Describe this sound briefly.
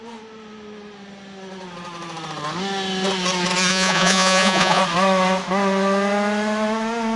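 A Rieju MRT two-stroke dirt bike, kitted to 90 cc with a 28 mm PWK carburettor, rides toward the listener with a buzzing engine note that shifts in pitch with the throttle.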